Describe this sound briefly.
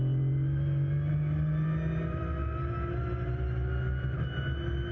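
Aston Martin Vantage GT3's V12 racing engine heard from inside the cockpit under hard acceleration, its pitch climbing through the gears.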